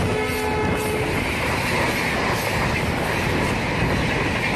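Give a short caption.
WDP4D diesel locomotive's horn sounding in two long blasts.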